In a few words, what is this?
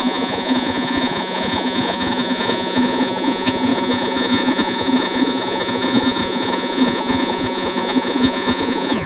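coffee grinder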